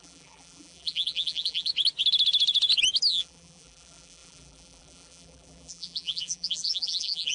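European goldfinch singing in two bursts of rapid, high twittering and trills. The first starts about half a second in and lasts a little over two seconds; the second comes near the end.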